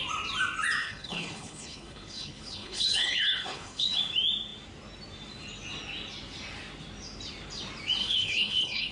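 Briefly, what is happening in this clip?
Small caged birds singing.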